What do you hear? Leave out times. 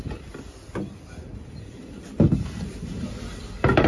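Wooden battens knocking against each other and the floor as a pine frame is handled.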